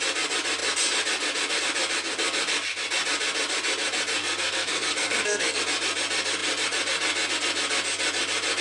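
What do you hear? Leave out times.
Spirit box radio sweeping through stations: a loud, steady hiss of static broken by faint clicks.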